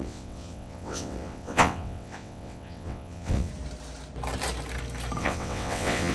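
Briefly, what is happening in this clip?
Kitchen work sounds: dishes and utensils knocking and clattering.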